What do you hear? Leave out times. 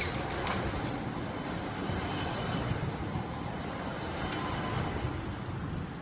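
Low-floor electric tram passing close by at low speed: a steady low rumble of wheels on rail with faint high tones and a few light clicks.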